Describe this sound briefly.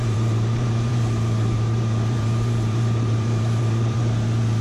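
Outboard motor running steadily at speed, a constant low drone, over the rush of wind and water as the boat planes.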